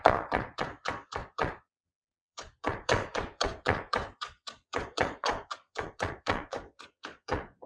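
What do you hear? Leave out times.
Wooden pestle pounding ginger and spices in a wooden mortar.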